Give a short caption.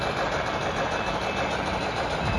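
N scale model of a Southern Pacific Mk-11 2-8-2 steam locomotive running with its freight train, a steady noisy rumble that holds even throughout.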